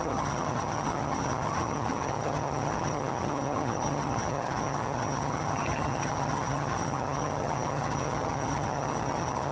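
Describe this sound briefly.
Insect trilling steadily, a high-pitched pulsing tone, over a low steady hum and constant background noise.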